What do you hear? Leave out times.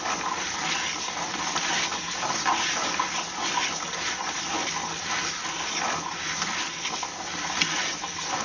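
Wooden gears of a hand-turned cycloid drawing machine running without a break: a steady rattling whir of meshing teeth with many small clicks.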